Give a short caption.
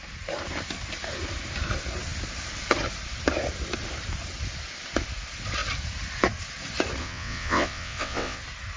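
Food sizzling in a pan while it is stirred.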